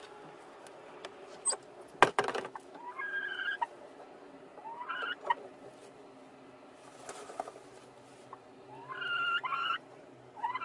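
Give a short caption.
Laying hens calling in drawn-out, whining squawks, about nine calls with pauses between them, as two hens crowd into the same straw nest box to lay.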